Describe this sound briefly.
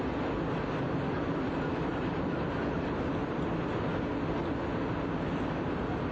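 Loud, steady mechanical running noise with no breaks, like heavy machinery or an engine.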